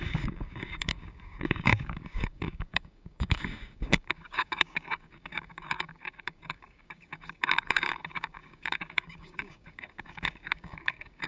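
Small waves lapping and slapping against the hull of a drifting jet ski, with irregular knocks and splashes. No engine is heard.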